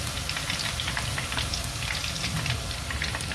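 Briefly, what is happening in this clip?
Chicken strips in batter deep-frying in hot oil: a dense, steady crackle of small spitting pops.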